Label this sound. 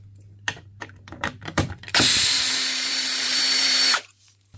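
drill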